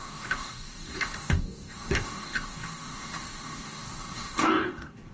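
Air blown through an AR-15 barrel hissing faintly out through the gas block, with a steady thin tone and a few light clicks; a brief louder burst comes near the end. The airflow is listened to for setting gas block alignment: it runs loudest when the block's port lines up with the barrel's gas hole.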